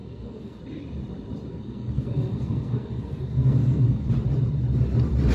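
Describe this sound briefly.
Hong Kong Light Rail car running along its track, heard from inside.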